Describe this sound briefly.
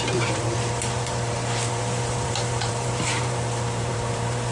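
A steady low hum with scattered sharp clicks and taps, a utensil knocking against the frying pan as kimchi and vegetables are stir-fried.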